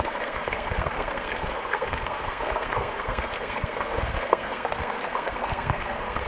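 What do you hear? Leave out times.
Small mountain waterfall splashing down a rocky gorge: a steady rush of falling water, with irregular low thumps underneath.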